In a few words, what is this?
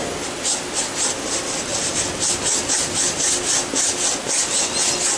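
paintbrush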